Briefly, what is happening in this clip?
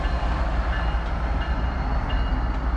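A Norfolk Southern GE ES44AC diesel locomotive running slowly past with a deep steady rumble and its bell ringing over and over.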